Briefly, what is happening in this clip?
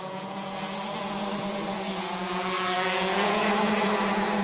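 Tarot X6 hexacopter's six motors and propellers droning in flight, a steady multi-toned hum whose pitch bends up and down several times as the motor speeds change.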